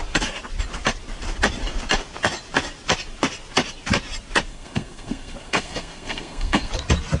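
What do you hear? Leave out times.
Repeated sharp knocks and dull thuds of a wooden pole being jabbed and pounded into hard, dry, stony earth to work a post hole.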